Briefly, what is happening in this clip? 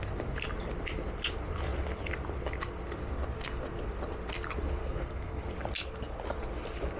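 Close-up chewing and biting of soft boiled banana heart, with many short, wet mouth clicks and smacks at irregular intervals.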